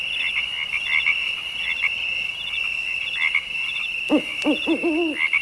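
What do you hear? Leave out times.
A chorus of animal calls.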